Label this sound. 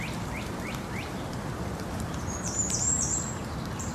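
birds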